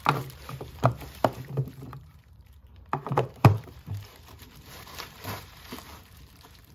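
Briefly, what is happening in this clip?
Knocks and clicks from a plastic headlight housing being handled and its round plastic HID bulb cover being twisted into place.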